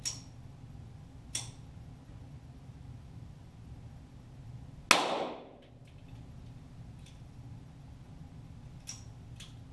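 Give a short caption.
.22 Walther GSP target pistol shots, heard from beside the target at an indoor range. There is one shot.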